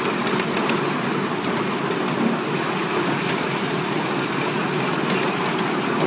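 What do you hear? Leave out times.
Miniature ride-on railway train running along its track: a steady rumble of the wheels and locomotive.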